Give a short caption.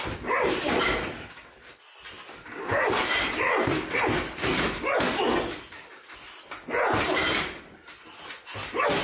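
Kicks and punches landing on a 60 kg heavy bag in bursts of several strikes, with the fighter grunting on the strikes.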